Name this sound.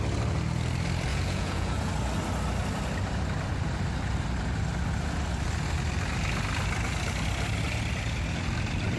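tractor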